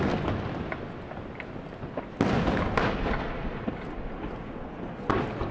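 Aerial firework shells bursting: four sharp booms, two of them close together about two and a half seconds in, each trailing off in a long rolling echo.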